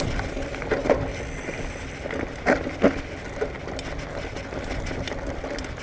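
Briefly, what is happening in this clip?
Hardtail mountain bike, a Marin Bobcat Trail 5, riding over a dirt trail.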